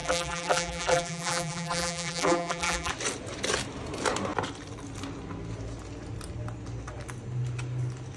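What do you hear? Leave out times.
Dry, crisp material crinkling and tearing by hand.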